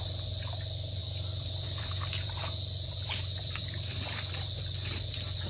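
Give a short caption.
Steady high-pitched chorus of insects in a mangrove forest.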